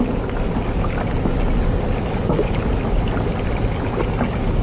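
Water lapping and trickling softly against a small boat's hull. A few faint clicks of hand handling come through it, one near the start and one about two and a half seconds in.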